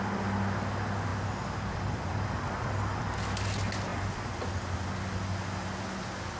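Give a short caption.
A steady low mechanical hum over outdoor background noise.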